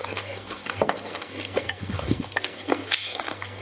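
Close-miked chewing of braised pork rib with cartilage in it, a string of short irregular crunchy clicks, mixed with chopsticks clinking against a porcelain rice bowl, over a steady low hum.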